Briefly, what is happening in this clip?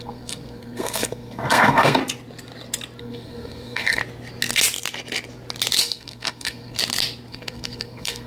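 Close-up eating sounds: cooked Dungeness crab shell cracking and snapping as it is picked apart by hand, with chewing and a few louder crunching bursts.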